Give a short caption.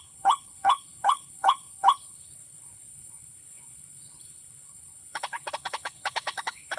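Watercock calling.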